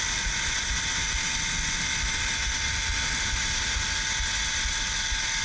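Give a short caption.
Whine of the electric Babetta moped's Axi 5345/14HD motor and its controller at a steady cruising speed, with wind buffeting the microphone.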